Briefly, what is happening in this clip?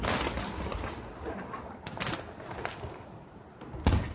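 A fireworks display in full barrage: a dense, continuous run of shell bursts and crackling.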